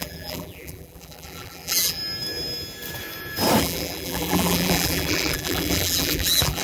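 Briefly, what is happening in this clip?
Traxxas TRX4 Defender RC crawler's electric drivetrain whining faintly as it crawls over dirt, with a few sharp knocks and scraping of the tyres and chassis on the ground.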